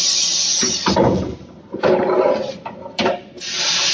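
Steady air hiss from the wheel balancer's pneumatic wheel lift, broken about a second in by three short rubbing scrapes as the tyre and wheel are slid off the balancer shaft. The hiss starts again near the end.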